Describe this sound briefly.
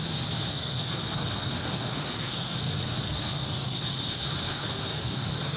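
Seismic shake table test rig running under an enclosure during an earthquake test: a steady, loud machine noise with a constant high-pitched hiss over a low rumble.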